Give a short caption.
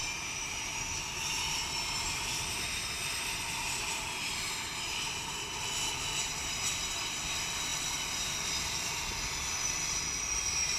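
F/A-18 jet engines running at taxi power: a steady loud rumble under high whining tones.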